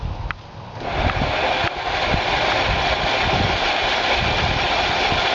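Electric drive motor of a car's EV conversion, run straight off one 12-volt battery, starting up about a second in and then running steadily, turning the transmission in first gear and the raised wheel: a steady whirring hiss of motor and drivetrain with low uneven rumbling beneath.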